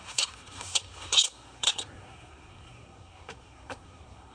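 Baby monkey making a few short, sharp squeaks and grunts in the first two seconds, the loudest about one and a half seconds in, followed by a few faint clicks.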